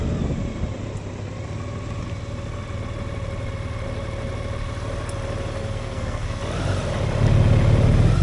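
Honda Gold Wing's flat-six engine running at low speed as the motorcycle creeps along, a low rumble under a steady high whine. About seven seconds in the engine note swells and wavers briefly as the bike pulls forward.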